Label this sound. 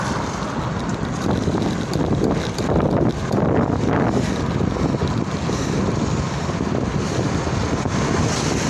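wind noise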